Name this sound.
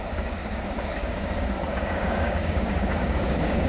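train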